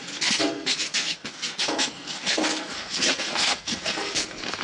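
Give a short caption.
Irregular knocks, clicks and rattles of a steel RSJ beam being carried by hand, picked up by a camera mounted on the beam as it jolts.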